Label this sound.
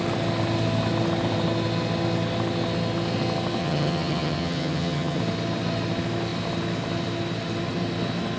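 harvester engine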